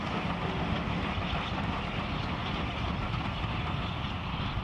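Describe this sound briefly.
Hunslet 0-6-0 tank locomotive No. 3781 running steadily with its coaches, a continuous rumble and hiss.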